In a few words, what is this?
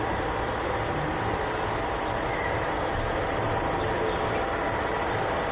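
siren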